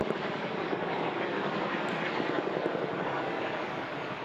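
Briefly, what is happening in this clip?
RAF Boeing Chinook HC3 tandem-rotor helicopter flying overhead: loud, continuous rotor and engine noise.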